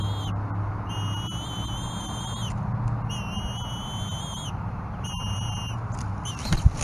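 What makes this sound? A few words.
bald eagle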